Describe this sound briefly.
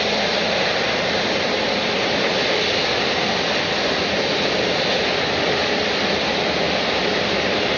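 Jet airliner engines running steadily, a constant, even rushing noise with no rise or fall.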